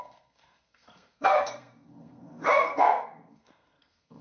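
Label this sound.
dog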